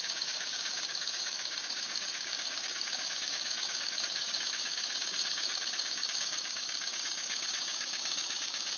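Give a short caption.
3D-printed ABS oscillating-cylinder engine running fast on compressed air: a rapid, even stream of hissing puffs as air exhausts from the cylinder on each stroke.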